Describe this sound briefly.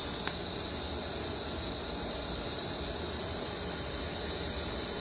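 TIG welding arc on thin-wall stainless steel tubing.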